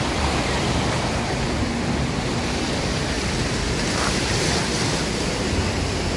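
Steady rush of wind buffeting the microphone over surf noise at the beach.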